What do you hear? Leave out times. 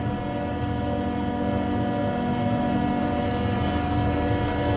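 Woodworking machinery running.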